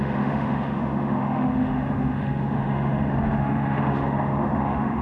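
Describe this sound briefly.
A BK117 twin-engine helicopter in flight, climbing away.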